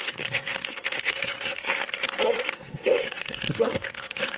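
Dogs barking three times in the second half, short barks, over the crinkle of plastic MRE packaging being handled.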